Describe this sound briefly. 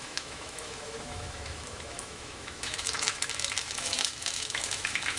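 Thread paneer rolls (paneer wrapped in shredded spring roll sheets) deep-frying in hot oil in a non-stick pan: a gentle bubbling crackle with a few light clicks of a metal slotted spoon.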